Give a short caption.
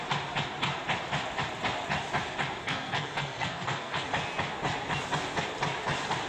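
Steam locomotive working hard as it hauls a passenger train past.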